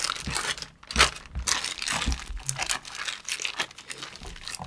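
Plastic piping bag crinkling as it is handled and twisted, an irregular run of short crackles.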